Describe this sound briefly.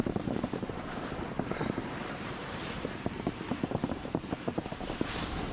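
Wind buffeting the microphone of a snowboarder's action camera on a fast run, over the scraping hiss of the snowboard's edges carving packed snow.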